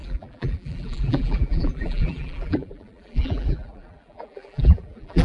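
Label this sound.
kayak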